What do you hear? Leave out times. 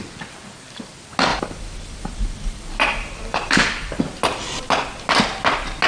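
A hatchet chopping firewood on a wooden chopping block: two single heavy strikes with a ringing crack.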